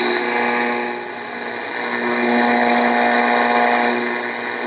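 Philco Sportsman radio's speaker giving hiss and steady humming tones as its AM tuning dial is turned, swelling up twice and fading back. An unrestored set that sounds in need of repair.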